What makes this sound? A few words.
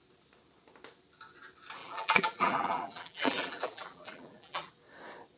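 cable connectors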